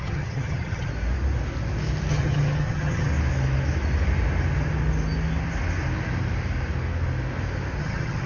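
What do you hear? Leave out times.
Candle-set parts being handled.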